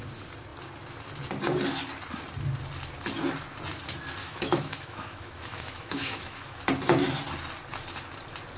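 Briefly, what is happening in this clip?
Cabbage manchurian balls simmering in gravy in a nonstick frying pan with a low sizzle.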